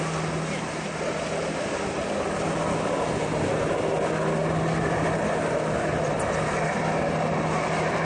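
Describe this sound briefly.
Personal watercraft engine running hard to pump water up the hose of a flyboard, a steady drone over the rush of the jet's spray.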